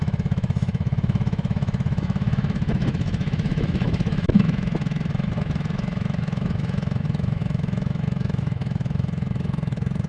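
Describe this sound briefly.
Outrigger boat's small engine running steadily with an even, rapid chugging beat.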